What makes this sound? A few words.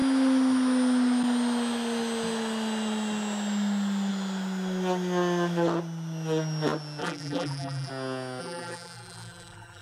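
electric motor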